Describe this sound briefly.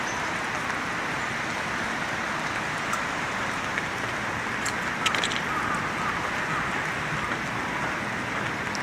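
Steady rain hiss, with scattered sharp ticks now and then.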